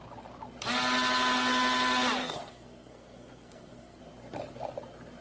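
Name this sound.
stick blender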